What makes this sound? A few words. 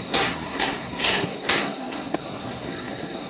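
gauge manifold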